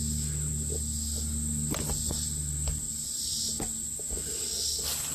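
Bees humming inside a hollow in a tree trunk: a steady low hum, like an air conditioner running, that fades about halfway through. A steady high insect trill sits above it, with a few sharp clicks.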